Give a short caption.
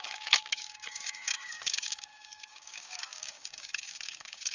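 Plastic and foam packing rustling, crinkling and tearing as a computer is unpacked from its shipping box, in sparse crackles and clicks.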